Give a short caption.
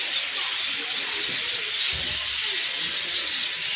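Dense, steady high-pitched chorus of many birds chirping.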